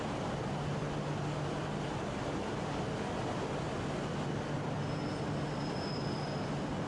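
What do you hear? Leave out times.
Tohoku Shinkansen train running.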